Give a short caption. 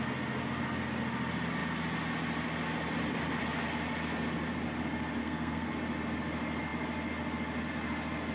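Diesel railcar engine running steadily, heard from inside the passenger cabin as a continuous low drone.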